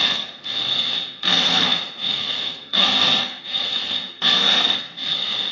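Sandpaper-wrapped PVC pipe turned back and forth by hand in wooden V-blocks, rasping against fishing line under weight in an abrasion test. The scrapes come in even strokes, a long one then a shorter one about every second and a half, each with a steady high note.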